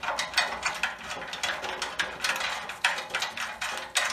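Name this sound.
ratchet wrench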